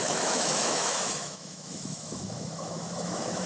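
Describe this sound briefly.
Ocean surf breaking and washing up the sand in repeated surges, with wind on the microphone.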